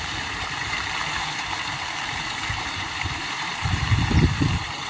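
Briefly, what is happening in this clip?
Water from two wall-mounted spouts splashing steadily into a swimming pool.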